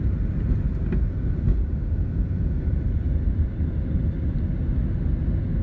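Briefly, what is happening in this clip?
Airliner cabin noise heard from a window seat in flight.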